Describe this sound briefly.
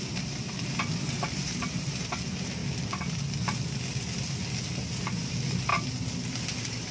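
Ginger, garlic and white onion sizzling steadily in hot oil in a metal frying pan, with a wooden spatula clicking and scraping against the pan now and then.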